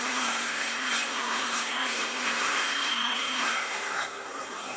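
Handheld electric air blower running steadily, a loud rush of air with a steady motor hum and whine, as it blows loose toner dust off a refilled laser-printer toner cartridge. About four seconds in it cuts off, and its whine falls away as the motor spins down.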